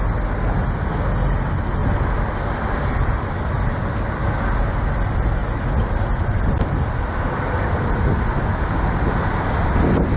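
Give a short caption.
Steady rumble of diesel semi-truck engines.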